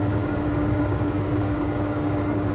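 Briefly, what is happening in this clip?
Wood lathe motor running steadily with an even hum, while sandpaper hisses against the spinning oak handle.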